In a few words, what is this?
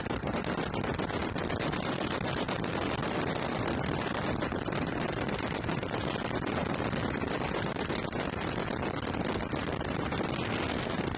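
train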